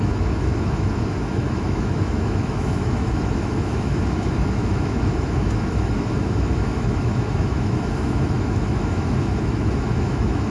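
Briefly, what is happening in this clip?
Jet airliner engines and airflow heard inside the passenger cabin: a loud, steady rush of low noise, with a few faint steady whining tones above it.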